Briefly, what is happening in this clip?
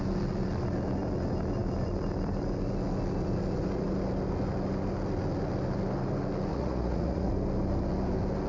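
Doors-off tour helicopter.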